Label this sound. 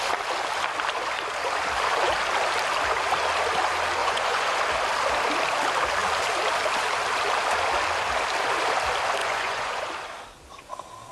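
snoring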